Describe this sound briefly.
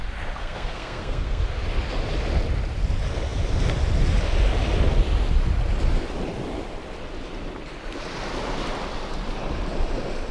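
Small waves washing up a sandy beach, with wind rumbling on the microphone, heaviest over the first two-thirds.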